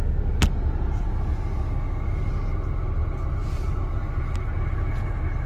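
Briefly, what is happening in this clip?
Kia Stinger GT's 3.3-litre twin-turbo V6 with a Bastuck exhaust idling steadily in Park: a low rumble heard from inside the cabin.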